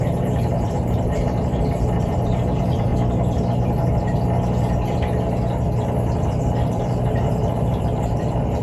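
Steady low hum of a saltwater aquarium's water-circulation pump, with a faint trickle of moving water.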